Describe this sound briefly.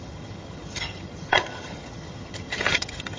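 A few light knocks and clinks of a plate and dishes being handled and set down on the worktop.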